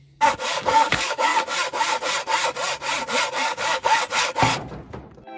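Hand saw cutting through wood in quick, even strokes, several a second, stopping about four and a half seconds in; a thump near the end.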